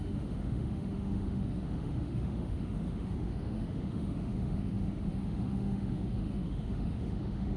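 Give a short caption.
Evergreen B-type container ship's engines running as it passes close by under way into port: a steady low rumble with a constant drone.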